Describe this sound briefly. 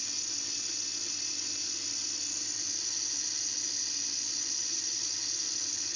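Homemade wood lathe running, its electric power-tool motor turning the spindle through a belt, while sandpaper is held against the spinning wooden workpiece.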